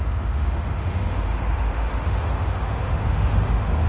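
Diesel freight locomotives approaching, their engines giving a steady low rumble.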